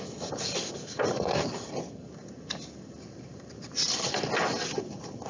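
Paper pages of a picture book being handled: a few light clicks and rustles, then a longer rustle about four seconds in as a page is turned.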